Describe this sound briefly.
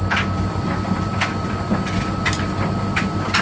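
Electrolux front-loading washing machine tumbling a cotton wash: a steady motor and drum hum with a faint high whine, and scattered clicks and knocks as the laundry turns in the drum.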